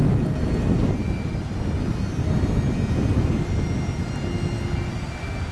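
Steady, loud rushing rumble of outdoor noise, heaviest in the low end and wavering in strength.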